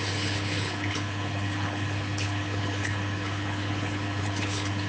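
Steady low electrical hum, with a few faint wet mouth clicks of a person chewing a mouthful of rice with his mouth open.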